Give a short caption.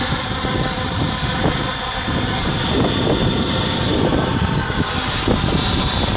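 Mikado Logo 800 Xxtreme electric RC helicopter flying close.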